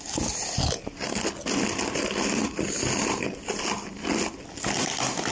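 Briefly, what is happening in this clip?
Plastic snack bag crinkling as it is handled in the hand, with irregular crackles throughout.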